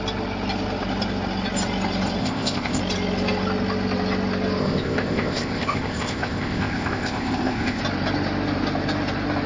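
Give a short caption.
Diesel engine of heavy construction machinery running steadily, with scattered short sharp clicks over it.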